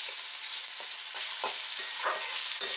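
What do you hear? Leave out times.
Sliced onions and green chillies sizzling in hot oil in a kadai, with a steel spatula scraping and clicking against the pan many times as they are stirred.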